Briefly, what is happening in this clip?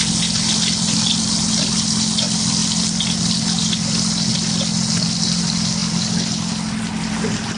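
Pond-pump water pouring steadily from a PVC spray bar onto filter floss in a DIY bin filter, with a steady low hum underneath.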